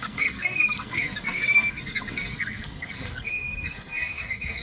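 A pack of African wild dogs twittering: many overlapping high-pitched chirps and squeaks, bird-like and constant.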